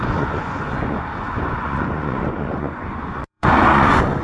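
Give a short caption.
Diesel freight locomotives, a BNSF unit leading several Norfolk Southern units, running steadily as they pull a train slowly through a rail yard.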